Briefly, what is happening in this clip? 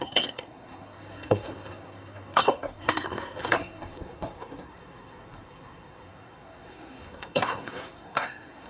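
A metal spoon and a stainless steel jam funnel clinking and scraping as stewed apple is spooned into glass canning jars: scattered irregular clinks, with a few louder clusters.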